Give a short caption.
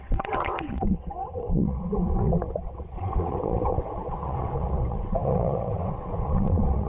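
Muffled sloshing and gurgling of sea water around a camera held in the water while snorkelling.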